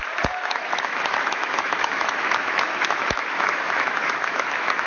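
Audience applauding steadily in a large room, a dense patter of many hands clapping, with a couple of brief low thumps near the start and another about three seconds in.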